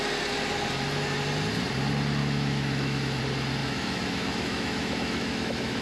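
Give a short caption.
Off-road buggy engine running under load.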